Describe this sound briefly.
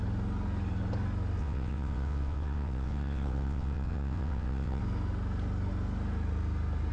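ATV engine running steadily at low speed while the quad is ridden, a low drone that holds nearly the same pitch throughout.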